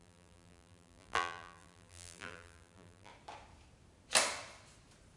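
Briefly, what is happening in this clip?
Hard plastic clicks and knocks as a Kärcher steam cleaner's floor nozzle and extension tubes are handled and snapped together, about a dozen sharp snaps, each with a short ringing tail.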